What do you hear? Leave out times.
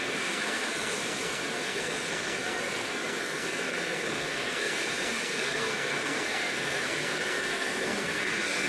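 Steady hiss of steam venting from Great Western Castle-class 4-6-0 steam locomotives standing in steam.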